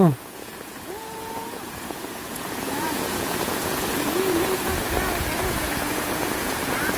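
Steady rain falling on the field, growing louder about two and a half seconds in. A woman speaks briefly at the start, and a faint voice wavers under the rain later on.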